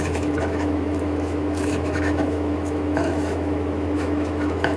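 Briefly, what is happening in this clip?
Chef's knife cutting through crispy deep-fried eggs on a wooden cutting board: faint crunching and scraping with a few sharp crackles at irregular moments. A steady low hum runs underneath.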